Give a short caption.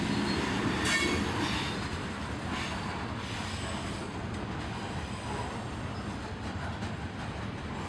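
Canadian Pacific freight train's covered hopper cars rolling past with a steady rolling noise.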